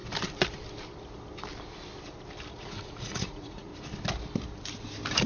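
Scattered light knocks and clicks of firewood and camp gear being handled while a campfire is being laid.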